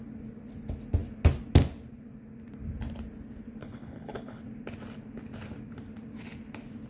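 Fingers squishing and poking clear glitter slime made with Elmer's glue in a plastic tub, giving sticky clicks and a few sharp pops about one and a half seconds in. After that, the tub's plastic lid is fitted and pressed on, with softer clicks and rubbing.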